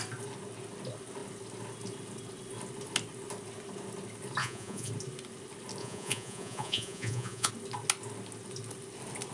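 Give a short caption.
Pot of hot water holding chicken meatballs: faint water sounds with scattered light ticks and pops over a steady low hum.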